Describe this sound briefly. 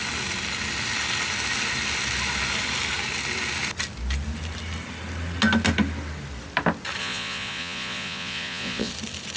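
Oil and beaten egg sizzling in a hot square non-stick omelette pan.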